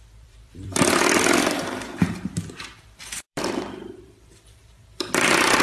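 Spring doorstop twanging as a puppy knocks it, the second time with its paw. It makes a buzzy, rattling boing that dies away over about a second. This happens twice: about half a second in and again near the end.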